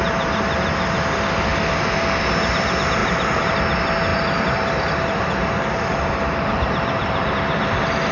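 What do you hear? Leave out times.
Steady rushing hum from a parked Boeing 767-300ER airliner.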